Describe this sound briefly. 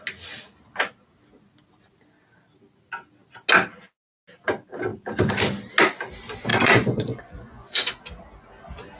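Wooden tama bobbins clacking and knocking against each other and the wooden rails of a takadai braiding stand as threads are passed over and under. The knocks come in irregular clusters.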